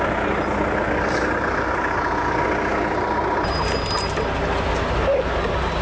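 Lorry's diesel engine idling steadily close by, with a few short knocks about three and a half seconds in.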